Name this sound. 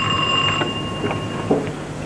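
doorbell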